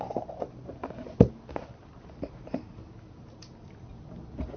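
Handling sounds of a small tin and its plastic lid: a run of light clicks and knocks, thickest in the first two seconds, with one sharper knock about one and a half seconds in.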